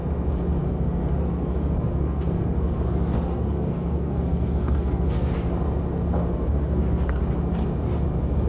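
Steady low hum of room background noise, with a few faint ticks and rustles.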